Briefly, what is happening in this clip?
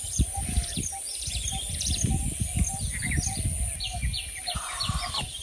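Several birds chirping and calling.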